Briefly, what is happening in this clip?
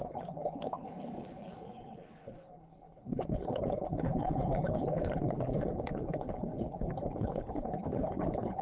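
Scuba diver breathing through a regulator underwater: hissing inhalations alternating with long, noisy bursts of exhaled bubbles, three breaths in all.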